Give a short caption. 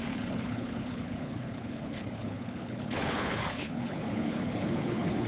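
Diesel recycling trucks running. The first truck idles steadily, revs up and down a few times, and lets out several short air-brake hisses.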